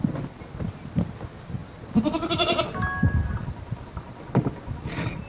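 A farm animal bleats once, a wavering call just under a second long, about two seconds in. Near the end come a few sharp clicks as the wire door of a plastic dog crate is handled.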